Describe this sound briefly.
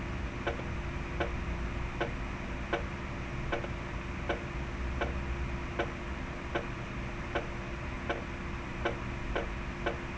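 Snare drum strokes played back from a notation score: light, evenly spaced single strokes of a stick-control sticking exercise, heard as a steady ticking pulse over a constant hum.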